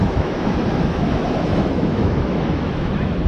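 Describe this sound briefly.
Small ocean surf breaking and washing up on a sandy beach, swelling several times, with wind buffeting the microphone.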